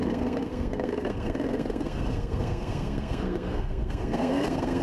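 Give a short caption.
2003 KTM SX 250 two-stroke motocross engine revving up and dropping off again and again as the bike is ridden round a dirt track, heard from a helmet-mounted camera. Occasional short clatters from the bike on the bumps.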